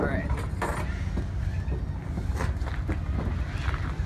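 Wind buffeting the microphone in a steady low rumble, with a few sharp knocks and scuffs as a man climbs up onto a wooden carport roof.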